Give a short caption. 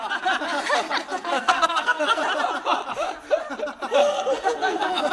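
Many voices talking and laughing over one another in an unintelligible, jeering babble.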